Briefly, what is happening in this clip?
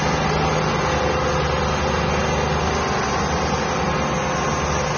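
Several diesel farm tractors running hard under heavy load, straining together to pull a loaded sugarcane trolley.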